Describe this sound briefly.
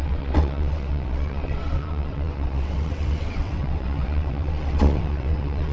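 Diesel locomotive engine rumbling low.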